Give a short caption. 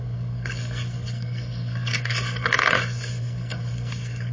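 Rustling and clicking of a CD album's paper booklets and plastic case being handled and leafed through, in three short bursts.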